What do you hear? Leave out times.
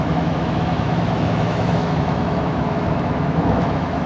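Steady running noise of a road vehicle driving across a bridge: a low engine hum and tyre rumble, with a few brief swells of rushing noise.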